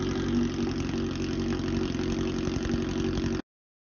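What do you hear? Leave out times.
Kawasaki Ninja H2's supercharged inline-four engine idling through an Austin Racing full Inconel exhaust.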